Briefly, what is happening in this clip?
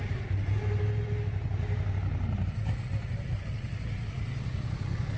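Motorcycle engines idling with a steady low rumble.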